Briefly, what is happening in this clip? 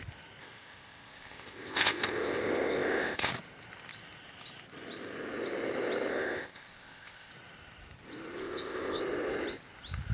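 Indian spectacled cobra (Naja naja), hood spread, hissing defensively.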